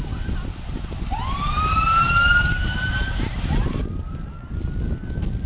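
Emergency vehicle sirens wailing, one rising strongly in pitch about a second in and another rising near the end, over a steady low rumble of wind on the microphone.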